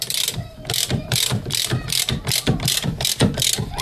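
Socket ratchet clicking rapidly as it is worked back and forth, running in and snugging up a brake caliper mounting bolt on the front hub. About four to five clicks a second.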